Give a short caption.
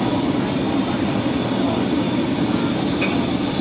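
Steady roar of the big gas burner flames under the karahi pans.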